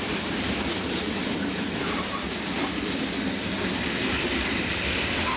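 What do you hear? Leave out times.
Long freight train of covered hopper wagons rolling past: a steady rumble with the clickety-clack of wheels over rail joints.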